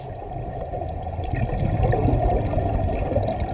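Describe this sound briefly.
Underwater sound of a scuba diver breathing through a regulator, with the gurgle and rumble of exhaled bubbles, muffled through a camera's underwater housing.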